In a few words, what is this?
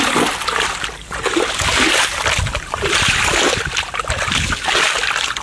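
water splashing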